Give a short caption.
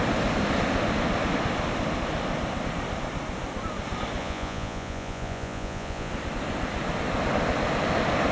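Steady wash of ocean surf breaking on a long beach, mixed with wind buffeting the microphone.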